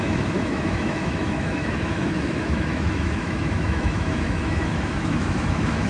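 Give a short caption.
Freight train of tank cars rolling past close by: a steady rumble of steel wheels on the rails.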